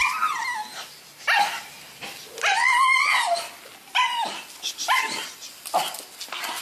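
Staffordshire Bull Terrier giving about seven sharp, high-pitched barks and yelps, one of them drawn out for about a second around two and a half seconds in.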